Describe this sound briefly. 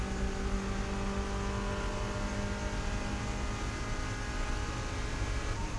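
Spec Miata race car's four-cylinder engine running under load.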